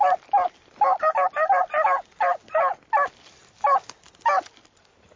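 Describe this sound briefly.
Beagles baying on a rabbit's scent trail.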